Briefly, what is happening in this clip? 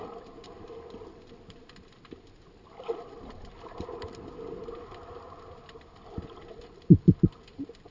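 Underwater noise of a spearfisher moving and handling a band-powered wooden speargun, heard through the camera housing.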